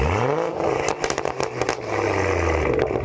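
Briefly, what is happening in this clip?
Modified BMW F-chassis exhausts, running a valved sport axleback and/or catless downpipes.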